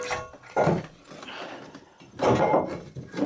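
Exhaust manifold being worked out of the engine bay by hand, knocking against surrounding parts: a series of thunks and clanks, the first with a short metallic ring.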